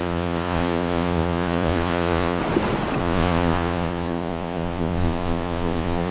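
Steady rushing noise of whitewater river rapids around a kayak, with wind buffeting the microphone.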